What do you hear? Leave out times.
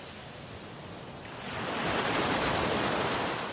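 Heavy sea surf.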